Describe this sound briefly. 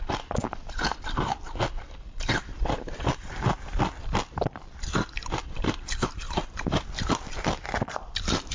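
Close-up crunching and chewing of crushed ice coated in matcha powder, a rapid run of crackling bites, mixed with a wooden spoon scraping and stirring through the icy mixture in a glass bowl.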